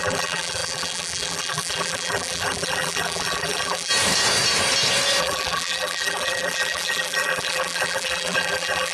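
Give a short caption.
Ex-Canadian National 0-6-0 steam locomotive venting steam close by.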